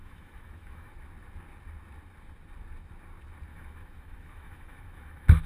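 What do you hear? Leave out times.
Mountain bike riding on a dirt road: wind buffeting the microphone and tyres rolling, with occasional sharp knocks and rattles from bumps.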